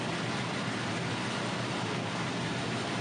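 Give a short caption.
Steady rushing background noise, even and unbroken, with no distinct events.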